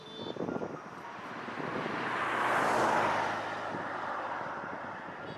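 A vehicle passing by: broad road noise that swells to a peak about two and a half seconds in, then fades away slowly.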